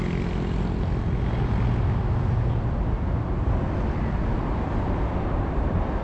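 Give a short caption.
Steady city road traffic, with cars and other motor vehicles passing on a busy street.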